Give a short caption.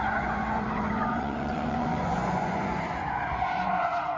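Car tyres squealing as a station wagon and a sedan slide in circles on asphalt, engines revving under throttle.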